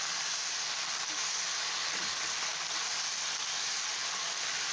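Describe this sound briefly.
Steady sizzle of chicken, vegetables and boiled shell pasta frying in a pan while they are stirred together with a wooden spatula.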